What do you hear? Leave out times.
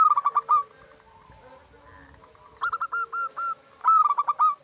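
Local zebra dove (perkutut) singing.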